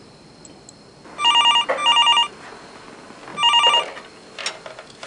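Corded landline telephone ringing in a double-ring pattern: two quick rings, a pause, then a third ring. A short click follows about half a second later.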